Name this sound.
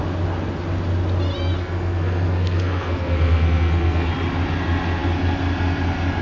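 cat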